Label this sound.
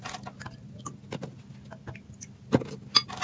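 biscuits in pan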